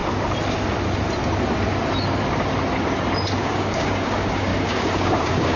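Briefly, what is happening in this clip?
Heavy earthmoving machinery at work: diesel engines running steadily with the clanking and squealing of steel tracks.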